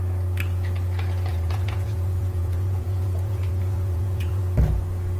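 Steady low hum with faint, scattered small clicks, and a single sharp thump about four and a half seconds in.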